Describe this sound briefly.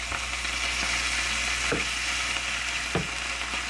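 Shrimp, garlic and tofu noodles sizzling in a nonstick frying pan.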